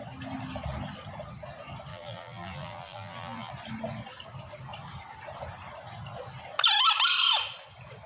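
Male green junglefowl giving one short, high-pitched call about six and a half seconds in, over a steady background hiss.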